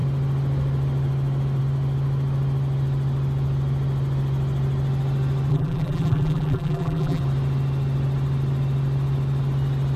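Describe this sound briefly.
Robinson R44 Raven II helicopter heard from inside the cabin: its rotor and six-cylinder Lycoming piston engine make a loud, steady drone that holds one low pitch without change, as the helicopter climbs out after takeoff.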